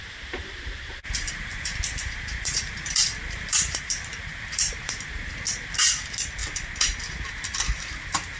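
Springfield XD9 pistol magazine being reassembled by hand: irregular clicks, ticks and small scrapes as the spring and baseplate are pushed back onto the magazine body. The sharpest clicks come about three and six seconds in.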